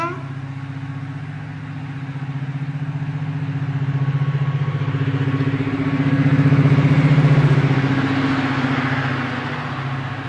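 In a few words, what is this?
diesel locomotive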